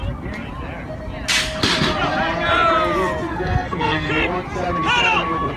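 BMX starting gate dropping: a brief rush of air, then a sharp slam of the gate hitting down about one and a half seconds in, followed by spectators shouting and cheering.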